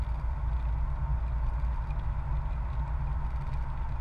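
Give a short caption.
Motorcycle engine running steadily at cruising speed, heard on board the moving bike, with wind rushing over the microphone.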